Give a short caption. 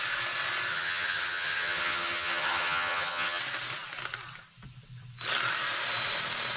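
Cordless drill boring through a metal plate in two long runs.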